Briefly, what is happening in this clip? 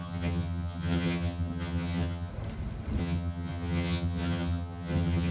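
Inside a moving city bus: a steady low engine drone and road noise, with scattered rattles and knocks from the cabin.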